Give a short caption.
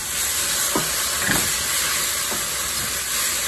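Pea sprouts sizzling on high heat in a stainless-steel wok as a wooden spatula stirs and tosses them.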